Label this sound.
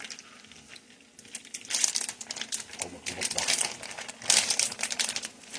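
plastic bag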